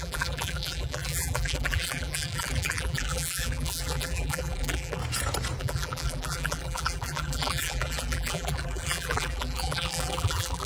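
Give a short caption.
Golden snub-nosed monkey chewing food close up: a fast, irregular run of wet clicks and smacks from its mouth, over a steady low rumble.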